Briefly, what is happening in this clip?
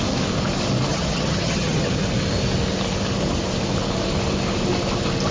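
Sweet wheat-flour and jaggery tikkis frying in a pan: a steady, even sizzle.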